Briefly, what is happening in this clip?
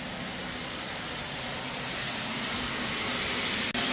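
Steam hissing out of an open line drain on a stationary steam engine's supply pipe as the engines are warmed through. The hiss grows steadily louder.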